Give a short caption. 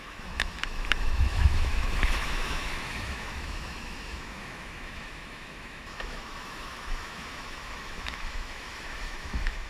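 Whitewater rapids rushing around a kayak as it runs them, a steady hiss of churning water.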